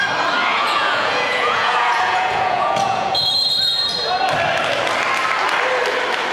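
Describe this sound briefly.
Basketball dribbled and bouncing on a hardwood gym floor in a large echoing hall, under steady indistinct voices of players and spectators.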